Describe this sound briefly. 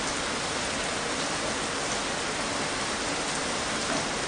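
Steady rain falling, an even hiss with a few louder drops standing out now and then.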